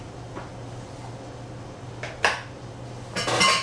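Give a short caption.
Kitchenware being handled: scattered clinks and knocks of dishes and cutlery, a dozen or so.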